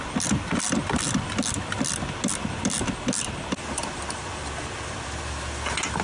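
Hand socket ratchet clicking in quick strokes as a bolt on a truck's seat-belt mechanism is worked loose, about three clicks a second for some four seconds, then stopping, with one more click near the end.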